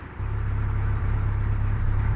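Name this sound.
boat engine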